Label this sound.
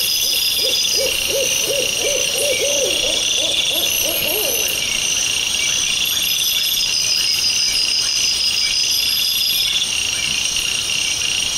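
insects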